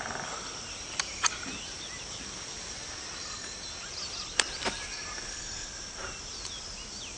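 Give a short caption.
Tropical forest ambience: a steady high insect drone over a soft background.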